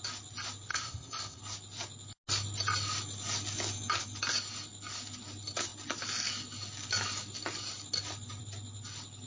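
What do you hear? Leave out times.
Steel spoon stirring raw rice on a stainless steel plate: repeated clinks and scrapes of metal on metal, with a few louder knocks of the spoon on the plate.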